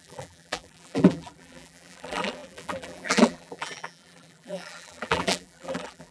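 Wooden knocks and clunks, about six of them spread over several seconds, as the companionway hatch boards of a sailing yacht are handled and steps are taken on the wooden companionway stairs.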